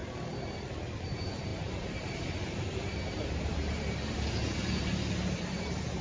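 Road vehicle noise: engines running steadily, with most of the sound low in pitch.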